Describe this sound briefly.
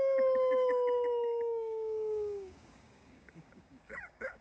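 A man doing a werewolf howl at the full moon.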